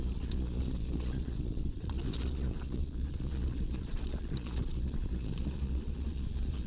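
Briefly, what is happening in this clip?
Mountain bike descending a dirt singletrack at speed: heavy wind buffeting on the microphone over the rumble of the Schwalbe Nobby Nic 29er tyres, with scattered clicks and rattles from the bike on bumps.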